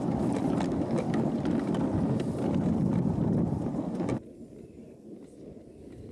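A boat being dragged over rough grassy, stony ground: a loud continuous scraping rustle with irregular knocks and footfalls. It cuts off sharply about four seconds in, leaving quieter scattered knocks.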